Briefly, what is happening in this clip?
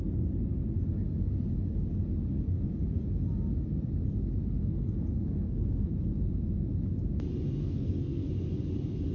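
Jet airliner cabin noise during the climb: a steady, loud, low rumble of engines and airflow heard from a window seat.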